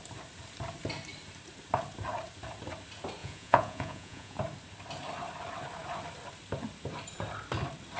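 Pounded garlic and candlenut paste sizzling in hot oil in a wok, while a wooden spatula stirs it and knocks and scrapes against the pan at irregular moments.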